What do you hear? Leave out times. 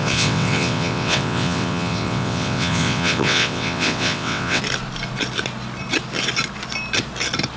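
Irregular sharp clicks, clinks and scrapes of small hand digging tools and fingers picking through stony dirt.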